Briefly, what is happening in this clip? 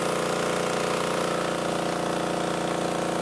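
High-pressure breathing-air compressor driven by a small petrol engine, running steadily while it pumps air into a scuba cylinder.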